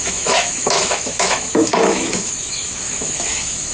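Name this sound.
griddle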